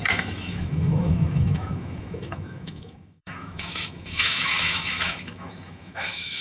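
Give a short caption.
Hand-lever mango cutter chopping raw green mango.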